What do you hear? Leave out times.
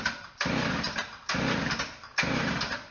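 Homelite Super XL Automatic two-stroke chainsaw being pull-started over and over.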